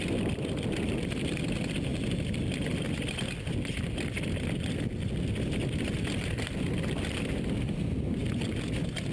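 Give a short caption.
Wind rushing over the camera's microphone and the tyres and frame of a Jamis Dakar XAM mountain bike rattling over a dirt singletrack at speed.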